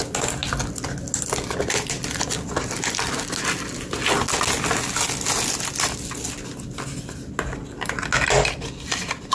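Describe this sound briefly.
Plastic shrink-wrap being cut with a knife and peeled off a cardboard trading-card box, crinkling and tearing in irregular crackles, with a few handling knocks on the box.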